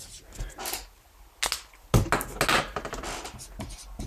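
Dry-erase marker writing on a whiteboard: a series of short scratchy strokes, the loudest about two seconds in.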